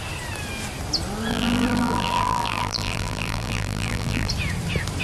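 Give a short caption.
Two long, low animal calls.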